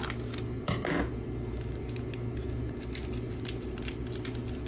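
Kitchen scissors snipping through a plastic dressing packet, two sharp cuts close together about a second in, followed by faint crinkling and ticking of the plastic packet as it is handled and squeezed, over a steady low hum.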